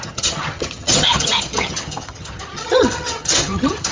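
Nubian goat kid bleating twice, a short rising-and-falling call about three seconds in and a brief rising one near the end, among sharp knocks and rattles, the loudest just after the first bleat.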